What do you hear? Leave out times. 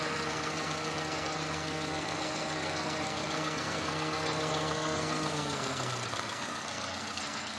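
Peugeot 206 petrol engine, a freshly installed replacement at working temperature, idling steadily during its test run.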